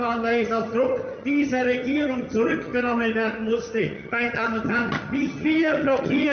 berlin, strasse des - no nukes protesters approaching
anti nuclear power demonstration reaches final destination.
Germany, March 2011